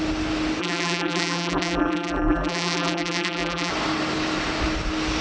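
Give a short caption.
Boeing 737-800's CFM56-7B turbofan engines running at low taxi power, a steady engine noise with one constant low tone held throughout.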